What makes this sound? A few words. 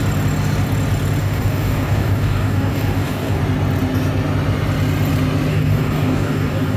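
construction machinery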